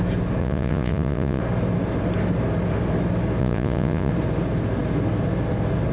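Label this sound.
duck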